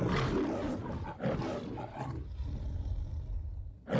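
Lion roaring as in the MGM studio logo: a long roar at the start, two shorter roars after it, a low rumbling breath, then another roar near the end.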